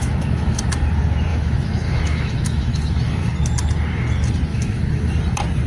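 Steady low outdoor background rumble with a few faint small clicks scattered through it and one sharper click about five and a half seconds in.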